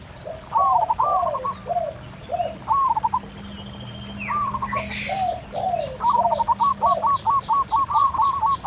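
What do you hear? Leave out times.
Zebra doves and spotted doves cooing back and forth in short, repeated, hooked notes, one voice higher than the other.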